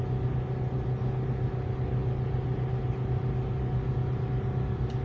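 A steady machine hum with a few held tones and no change in pitch, typical of aircraft or ground-equipment noise heard from inside an airport terminal.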